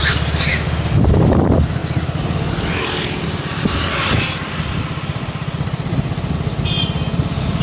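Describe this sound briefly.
Small two-wheeler engine running steadily while riding along.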